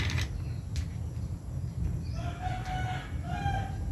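A rooster crowing once, starting a little past halfway and lasting about a second and a half, in two parts. A short rustle of rope being handled comes at the very start.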